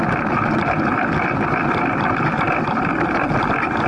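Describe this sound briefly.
Steady rushing noise on a bike-mounted action camera while a mountain bike rides a dirt heath trail: wind on the microphone mixed with tyre rumble and light rattling of the mount.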